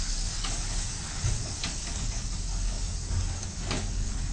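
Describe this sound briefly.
Funicular car running up its track.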